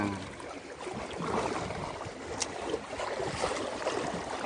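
Sea water lapping against the rocks at the waterline, with wind on the microphone, and one sharp click about two and a half seconds in.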